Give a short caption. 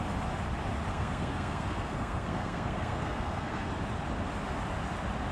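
Jet airliner engines.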